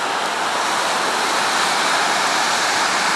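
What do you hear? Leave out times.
Ocean surf breaking and washing up on a sandy beach.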